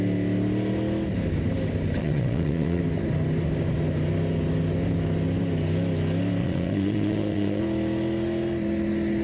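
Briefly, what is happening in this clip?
IMCA sport modified's 355 crate V8 at racing speed, heard from inside the cockpit. Its note drops as the throttle is lifted for the turns and climbs again down the straights, several times over.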